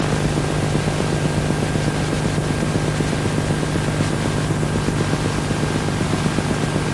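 Steady hiss with a low electrical hum: the background noise of a silent videocassette soundtrack.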